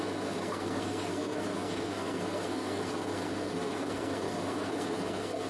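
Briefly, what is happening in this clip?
Hoover A3060 front-loading washing machine on its spin cycle with a load of bedding, the drum turning at a steady speed with an even motor hum.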